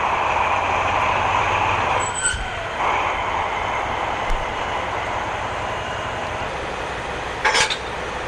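DB class 215 diesel-hydraulic locomotive idling at a standstill, a steady engine hum. A few short metallic clinks come near the end, as the locomotive is being coupled to the coal train.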